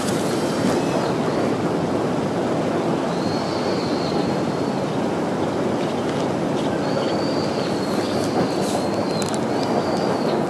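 Steady outdoor background noise, with a bird calling in short, high, arching notes, once about three seconds in and then several times in a row near the end.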